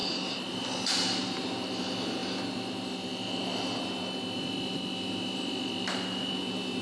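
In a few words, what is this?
hum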